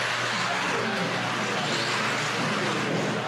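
Radio-controlled 4WD buggies running around an indoor carpet track, a steady mix of motor and tyre noise, with people talking over it.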